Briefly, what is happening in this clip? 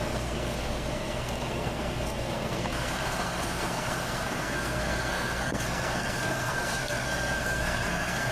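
Food-preparation sounds in a working kitchen.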